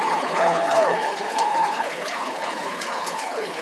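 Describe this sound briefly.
Ballpark crowd cheering and shouting.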